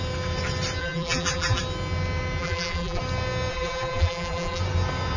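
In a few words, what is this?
hair clipper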